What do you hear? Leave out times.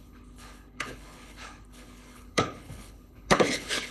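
A metal spoon stirring and scraping a dry, crumbly flaxseed-and-ghee mixture in a large aluminium pot, with a few sharp knocks of the spoon against the pot.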